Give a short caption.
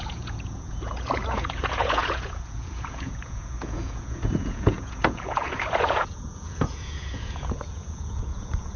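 Hooked smallmouth bass splashing at the water's surface beside a plastic kayak as it is brought in.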